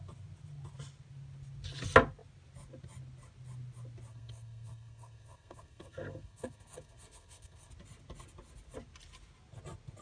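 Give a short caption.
Pencil scratching on paper in quick, short repeated strokes, laying down hatching lines to darken a shaded area.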